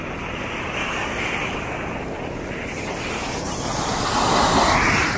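Ocean surf washing in the shallows, a steady rush that swells louder about four seconds in as a wave runs in, then eases.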